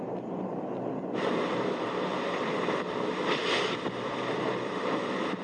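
Yamaha Force 155 scooter's 155 cc single-cylinder engine running at speed, heard from the rider's position under heavy wind noise on the microphone, near 100 km/h in the night run. The sound changes abruptly about a second in, turning brighter, with a brief louder swell near the middle.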